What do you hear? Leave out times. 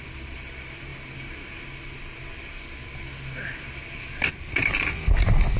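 Small aluminium fishing boat running at speed.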